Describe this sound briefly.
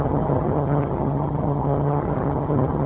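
Motorcycle engine running at a steady cruise.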